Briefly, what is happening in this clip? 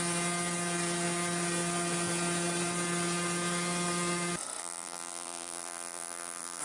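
An Evolution 15cc two-stroke gasoline engine turning a 13x6 propeller on an RC model airplane.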